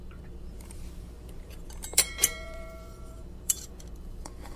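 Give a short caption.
Stainless fork and knife clinking and scraping against a ceramic dinner plate while cutting into soft pancakes.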